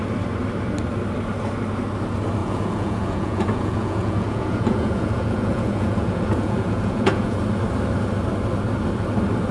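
Steady hiss and hum of eggs cooking in a frying pan on a lit gas hob as they are stirred with a plastic spatula, with a few light clicks of the spatula against the pan, the sharpest about seven seconds in.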